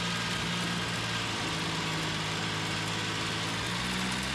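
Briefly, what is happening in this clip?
Diesel engine running at a steady low idle.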